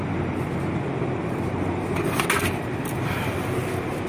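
Steady low mechanical hum, with one short metallic scrape about two and a half seconds in as the worn clutch disc is handled against the pressure plate.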